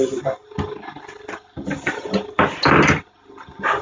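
Workbench handling noises: a large fabric sheet rustling, then several short clatters and knocks of tools and small items on the bench.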